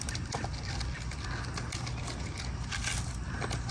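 Sharp plastic clicks from a Stihl AutoCut 25 string trimmer head being put back together after reloading its line. There are two single clicks, then a few quick ones near the end.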